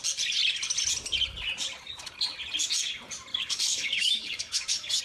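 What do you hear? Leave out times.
A flock of budgerigars chattering continuously, a dense mix of many overlapping high chirps and calls.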